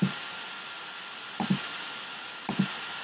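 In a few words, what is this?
computer mouse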